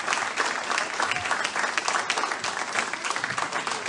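A church congregation applauding, a dense, steady patter of many hands clapping.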